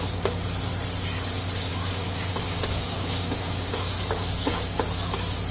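Chopped garlic, ginger and onion sizzling in oil in a non-stick wok, stirred with a plastic spatula that scrapes and taps against the pan now and then.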